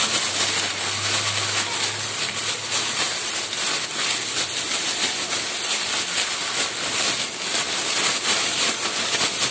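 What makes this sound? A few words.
plastic bag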